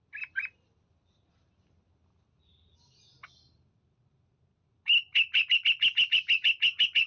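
Yellow-vented bulbul calling: two short notes near the start, then, about five seconds in, a loud, fast run of sharp repeated notes, about six a second.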